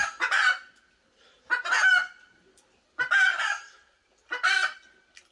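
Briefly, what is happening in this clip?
Chickens clucking.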